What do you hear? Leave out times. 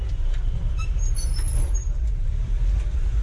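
Low, steady rumble of a pickup's engine and road noise heard from inside the cab while driving slowly.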